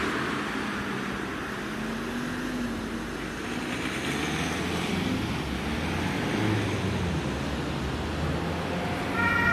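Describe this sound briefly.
Emergency vehicles in town traffic.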